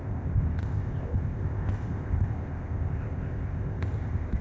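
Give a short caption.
A volleyball being hit back and forth: a dozen or so sharp slaps at irregular intervals, over a steady low rumble.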